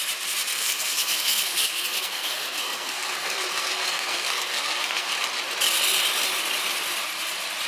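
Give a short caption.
Plarail battery-powered toy trains running on plastic track: the small motor and gearbox whirr and the wheels rattle along the track. The sound swells louder several times as a train passes close by.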